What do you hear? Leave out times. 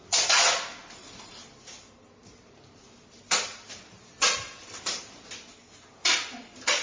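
Handling noises as clothes are sorted into a cardboard box and plastic bags: a string of short, sharp rustles and knocks.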